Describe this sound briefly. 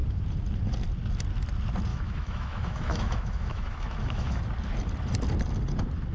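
Wind rumbling steadily on a GoPro's microphone while cycling. Scattered knocks and rattles come from the bicycle rolling over a sandy dirt road.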